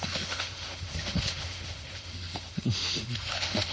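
Fox terrier paddling through water: irregular splashing and sloshing, with a louder splash about three seconds in.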